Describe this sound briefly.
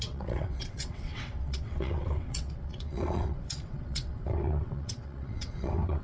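Hands working chebakia dough on a worktop and tray: irregular light clicks and taps.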